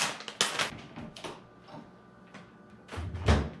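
Rustles and knocks of a laundry basket and a plastic detergent tub being handled, then a louder thump near the end as the laundry closet door opens onto the stacked washer and dryer.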